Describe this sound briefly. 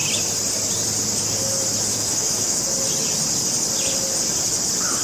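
Steady high-pitched drone of singing insects such as crickets.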